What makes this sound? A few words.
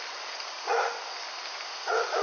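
dog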